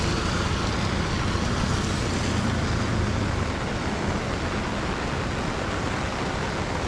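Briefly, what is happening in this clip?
Steady road-traffic noise in the rain: a continuous rushing hiss.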